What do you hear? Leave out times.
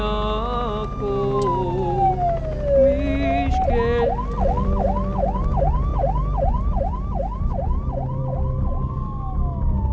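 Emergency-vehicle sirens: one wails slowly up and down.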